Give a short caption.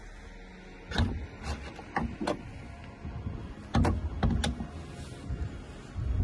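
Knocks and clunks from a Porsche 911's front luggage lid being lifted, let down and pushed shut by hand.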